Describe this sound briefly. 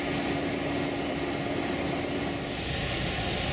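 Diesel locomotive engine idling with a steady hum.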